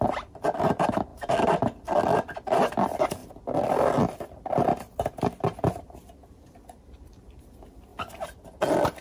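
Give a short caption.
Hands rubbing and squeezing filled latex balloons against one another: a quick, irregular run of short rubbery squeaks and rubs.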